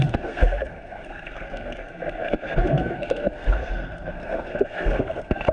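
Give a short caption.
Muffled underwater sound from a submerged action camera: water gurgling and sloshing over a steady hum, with frequent low knocks and bumps as the camera is moved through the water.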